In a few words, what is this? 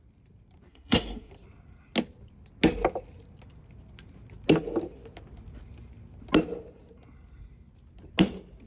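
hammer and wedge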